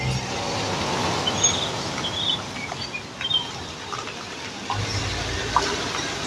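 Cars passing on a street, a steady wash of tyre and engine noise with a louder low rumble as a vehicle goes by about four and a half seconds in.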